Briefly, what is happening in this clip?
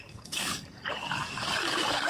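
Shallow pond water sloshing and trickling as someone wades and handles a net and bag in it, in two long stretches.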